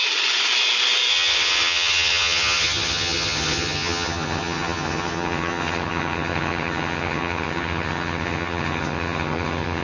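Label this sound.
angle grinder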